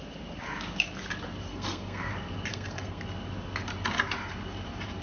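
Eggs being readied for beating in a kitchen bowl: a few scattered light clicks and knocks against the bowl, over a steady low hum.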